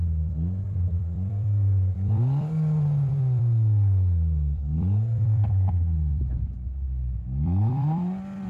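A Honda Brio Satya's 1.2-litre four-cylinder engine breathing through a freshly fitted aftermarket racing exhaust. It is blipped up and down several times; the last rev rises higher, is held for about a second, and then falls away.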